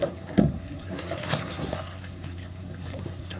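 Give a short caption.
Oars of a small rowboat dipping and pulling through calm water.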